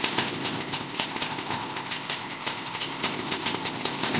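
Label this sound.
snowblower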